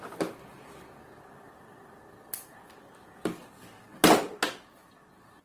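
A few short knocks and clicks of things being handled and set down, with the loudest pair about four seconds in, over a low steady room hiss.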